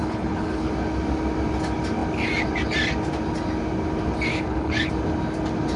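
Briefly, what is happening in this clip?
Steady running noise inside the cab of an electric locomotive on the move.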